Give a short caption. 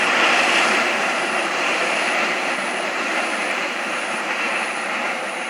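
Argo Parahyangan passenger train heard from afar, a steady rushing rumble of the train in motion that slowly fades as it moves away.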